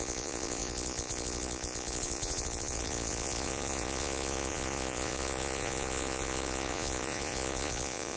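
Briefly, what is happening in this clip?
Modified Chinese M12 miniature petrol engine running fast and evenly.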